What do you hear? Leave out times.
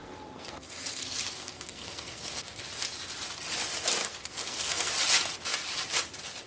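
Irregular crinkling and rustling of paper or plastic wrapping being handled and folded, in uneven surges.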